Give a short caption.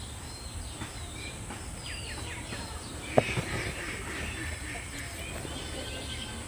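Small birds chirping and calling in the background, a steady run of short rising and falling chirps.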